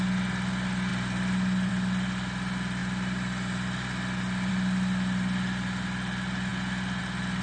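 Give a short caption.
John Deere tractor's diesel engine running under load while pulling a cane-laden trolley through a wet, muddy field.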